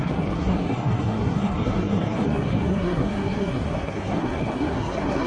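Steady rumbling machinery noise with a faint steady high whine, from induction weld-preheating equipment running while it heats a pipe joint.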